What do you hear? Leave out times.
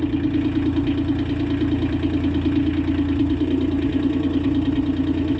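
An engine running steadily at a constant speed, with no change in pitch or level.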